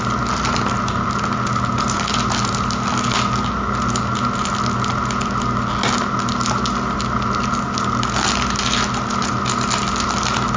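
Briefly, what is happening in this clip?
Clear plastic shrink-wrap being picked open, torn and peeled off a plastic Blu-ray case, crinkling and crackling irregularly.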